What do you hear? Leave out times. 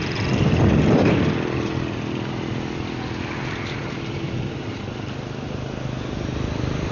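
Distant jet airliner engines on a takeoff roll: a noise that rises and falls.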